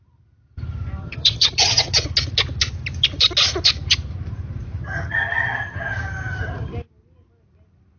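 A baby macaque screaming in a rapid run of short, shrill cries for about three seconds, followed by a quieter wavering call of about two seconds.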